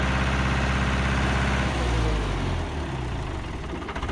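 1958 Fordson Power Major's four-cylinder diesel engine running at full throttle, muffled by an added silencer. About two seconds in, the throttle is let off and the revs fall away to a lower, quieter run.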